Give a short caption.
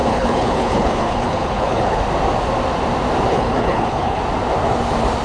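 N700-series Shinkansen pulling out of the station, its cars rushing past close by with a steady loud rumble and a faint hum.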